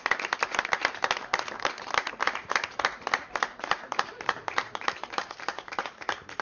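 A small crowd applauding, many hands clapping quickly and densely, then stopping abruptly.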